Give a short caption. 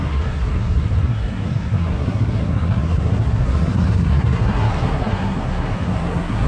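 Steady outdoor roadside ambience: a low rumble of passing traffic mixed with wind on the microphone, with no distinct single event.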